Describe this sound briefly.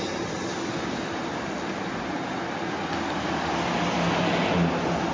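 City bus driving past close by.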